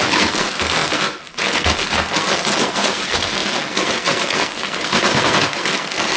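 Chocolate-and-peanut-butter-coated Rice Chex rattling and tumbling in powdered sugar inside a plastic zip-top bag as it is shaken, with the bag crinkling. This is the step that coats the cereal in sugar. The sound breaks off briefly about one and a half seconds in, then the shaking goes on.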